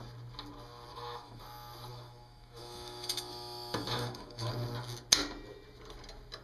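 Small brushed electric motor from an old palm massager running on a variac with a low hum and light ticking, straining as fine wire is fed into it and chewed up inside; one sharp click about five seconds in. It is close to jamming under the load of wire.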